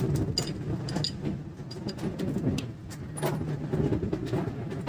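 Motorcycle clutch friction and steel plates clinking against each other as the stack is handled by hand: a scatter of light metallic clicks and ticks over a low background hum.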